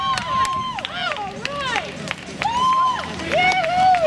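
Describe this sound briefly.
Spectators shouting and cheering without clear words, with scattered hand claps.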